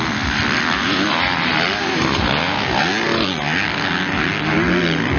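Several motocross bike engines revving as the riders race, the pitch rising and falling over and over as they work the throttle.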